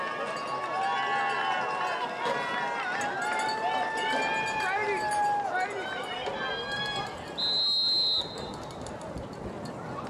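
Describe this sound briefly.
Many spectators shouting and cheering at once, with high-pitched voices overlapping.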